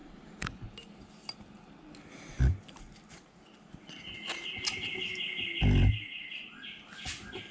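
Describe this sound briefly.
Scattered light metallic clicks and taps from the camshaft and crankshaft gears in an open VW air-cooled engine case half being turned and handled by hand.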